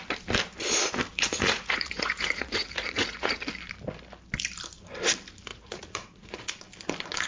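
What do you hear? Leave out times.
Crunching and chewing as a sauced Korean fried chicken drumstick is bitten into and eaten.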